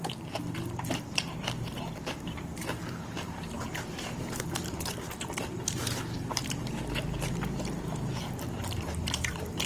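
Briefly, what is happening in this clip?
Two people eating chicken biryani by hand, close to the microphone: chewing and biting with many small irregular clicks, over a steady low hum.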